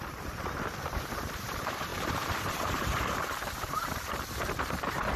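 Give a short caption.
Wind buffeting the microphone and water rushing and splashing past a moving motorboat.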